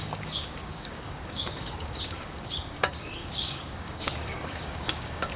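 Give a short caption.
A wooden spoon knocking now and then against a metal pot while stew is stirred.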